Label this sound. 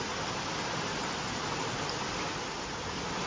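rushing noise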